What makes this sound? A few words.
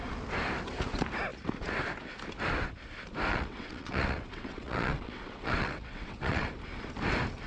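breathing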